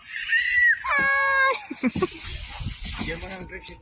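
A young child's high-pitched squeal, one wavering cry of under a second about half a second in, followed by a couple of seconds of faint rustling noise.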